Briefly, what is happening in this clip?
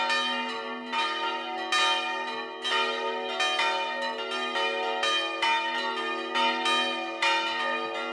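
Several swinging church bells ringing together in a full peal.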